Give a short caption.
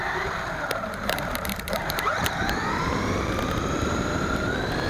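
WLtoys A979 1/18-scale 4WD RC truck running, heard from a camera mounted on the truck. Its electric motor and gears whine, the pitch rising and falling again and again as it speeds up and slows, over a steady rumble of the wheels on the hard floor.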